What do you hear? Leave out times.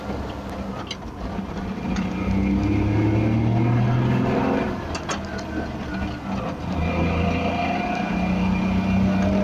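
Wartburg 311's three-cylinder two-stroke engine heard from inside the cabin while driving, pulling up in pitch as the car accelerates and dropping back at each gear change, with a thin rising whine alongside.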